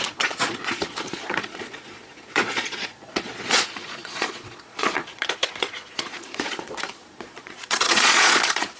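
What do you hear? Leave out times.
Packaging crinkling and sheets of removable clings rustling as the pack is opened and the sheets are pulled out and handled. The sound comes in irregular crackles.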